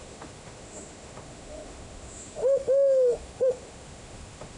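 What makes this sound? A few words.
animal call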